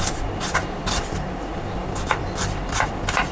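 A kitchen knife chopping shallots on a wooden cutting board: a series of irregular sharp taps as the blade meets the board, the loudest near the end.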